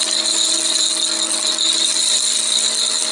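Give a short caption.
Shark upright vacuum cleaner running steadily, its motor whining over a strong rushing hiss of air, with a dense crackle as dry granular debris and glitter are sucked up from the rug.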